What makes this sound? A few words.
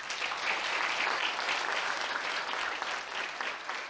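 applause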